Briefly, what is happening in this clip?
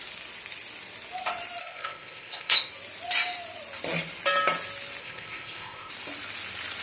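Sliced carrot, tomato and green chili frying in hot oil in an aluminium pot: a steady sizzling hiss.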